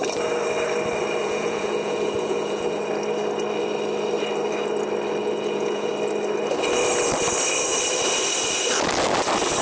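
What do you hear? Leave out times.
Samsung DW80R9950US WaterWall dishwasher running, heard from inside the tub: a steady low hum from the wash pump under the hiss of water spraying against the racks and walls.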